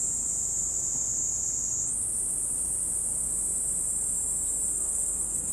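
Steady high-pitched insect chorus, a continuous shrill drone that steps up a little in pitch about two seconds in, over a low background rumble.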